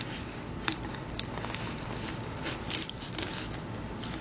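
Thin aluminum foil wrapped around a plastic water bottle crinkling under the fingers as it is smoothed down flat against the bottle, in light, irregular crackles.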